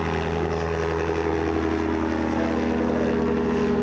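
Bailey-Moyes Dragonfly tug's engine and propeller running steadily at takeoff power as the aircraft rolls and lifts off.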